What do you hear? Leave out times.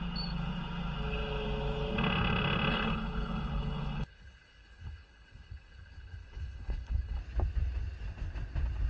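A forklift truck's engine running at a C-130 Hercules's cargo ramp.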